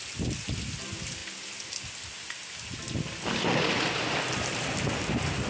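Heavy monsoon rain pouring in a thunderstorm with strong wind, low rumbles surging under the hiss of the rain. It grows louder about two-thirds of the way through.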